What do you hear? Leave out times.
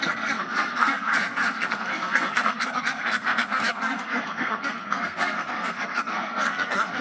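A large flock of domestic ducks quacking all at once: a dense, unbroken din of many overlapping calls that stays at a steady level throughout.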